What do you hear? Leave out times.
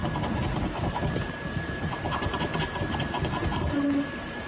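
A coin scraping the coating off a scratch-off lottery ticket, faint, in several short spells of quick strokes with pauses between them.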